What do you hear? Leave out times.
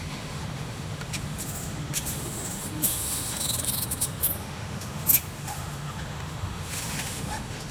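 Short high squeaks and chirps, rustling in leaf litter as a young macaque scrambles over stones, and scattered clicks.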